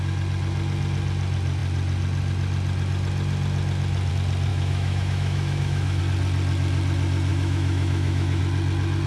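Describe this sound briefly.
Full bolt-on 2009 Nissan GT-R's twin-turbo 3.8-litre V6 idling steadily, heard with the hood open.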